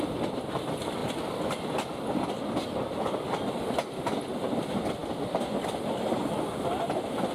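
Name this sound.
steam whistle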